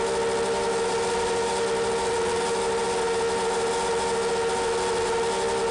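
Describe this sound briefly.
iFlight XL7 quadcopter's brushless motors and propellers whining at a steady pitch over a constant hiss, as heard by its onboard camera.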